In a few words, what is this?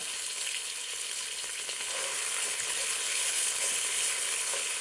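frying onions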